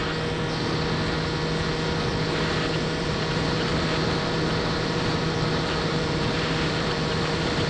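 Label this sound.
RC plane motor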